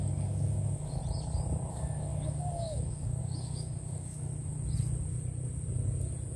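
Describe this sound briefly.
Swamp ambience: a steady, high-pitched insect drone with a low hum underneath and faint scattered chirps.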